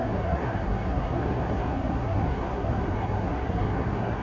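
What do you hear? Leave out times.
Kintetsu 6020-series electric train running, heard from on board: a steady low rumble of wheels and running gear on the rail, with faint tones that drift slightly down in pitch.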